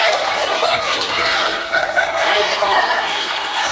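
Basketball game ambience in a large arena: a ball bouncing on the hardwood court with faint voices from the court and stands, echoing in the hall.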